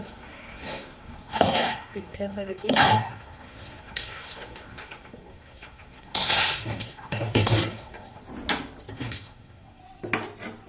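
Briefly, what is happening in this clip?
Metal spatula scraping and clanking against a metal cooking pan while curry is stirred, in irregular strokes.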